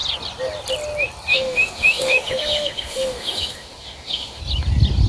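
Birds calling: a run of short, repeated low notes over higher, quick chirps. A low rumble comes in near the end.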